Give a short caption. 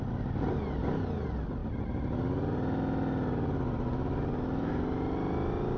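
Honda VFR750 (RC36) V4 engine running under way, heard with wind rush.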